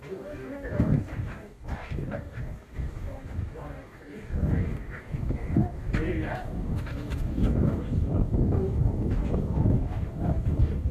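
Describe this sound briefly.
Irregular low thumps and rumbling from a handheld camera being carried along.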